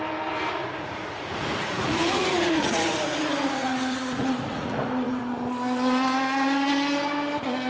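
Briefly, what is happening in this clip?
The BMW 3.0-litre naturally aspirated straight-six of a Lucchini P207 hillclimb prototype, running at high revs.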